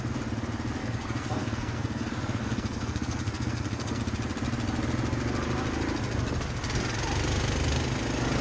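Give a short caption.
Off-road vehicle engine running steadily under throttle on a rough dirt trail.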